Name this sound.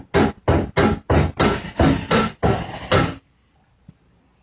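window blinds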